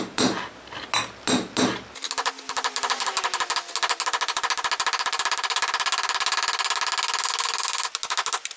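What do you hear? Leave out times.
Ball-peen hammer tapping a new ball bearing into a Polaris ATV rear axle carrier, driving on the outer race directly and through a 2-inch black iron pipe.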